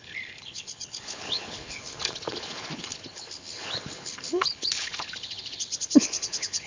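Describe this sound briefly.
Wild birds singing and chirping.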